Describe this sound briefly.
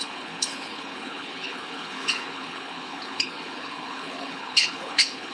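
Sharp metal clinks and taps from the steel bolt-and-threaded-rod tyre spreader being handled and adjusted.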